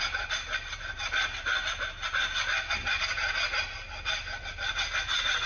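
Flat hand file rasping back and forth on a low carbon steel pipe held in a pipe vise, in quick repeated strokes. It is filing off the sharp marks left on the pipe so that nobody cuts their hands on them.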